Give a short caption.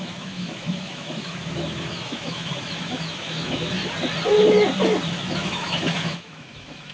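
Chickens clucking and calling.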